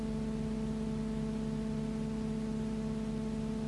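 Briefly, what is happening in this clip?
Steady, unchanging hum: a low tone with a stack of evenly spaced overtones over constant hiss, with no rise or fall as the aircraft pass. This is noise on the film's soundtrack, not the aircraft's engines.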